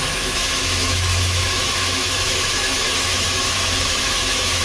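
Chicken cooking in masala in a large metal pot, giving a steady sizzling hiss with a low hum underneath.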